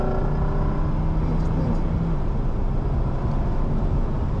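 Lamborghini Huracán's V10 engine running under throttle, heard from inside the cabin over dense road and wind rumble; its steady note drops slightly about two seconds in.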